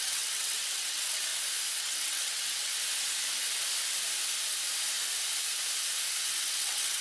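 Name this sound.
steam locomotive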